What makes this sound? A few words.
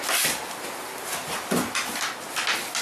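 dog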